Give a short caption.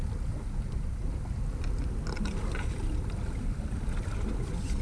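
Wind buffeting the microphone with a steady low rumble, over small sea waves lapping against shoreline rocks.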